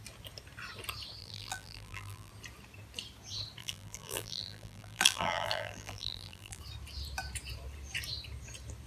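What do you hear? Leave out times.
People eating at a table: chewing on moringa pods, with spoons clinking against ceramic bowls and plates.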